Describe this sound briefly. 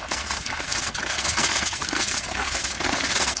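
Brush scrubbing the wet plastic cabinet parts of an old CRT television in a basin of water.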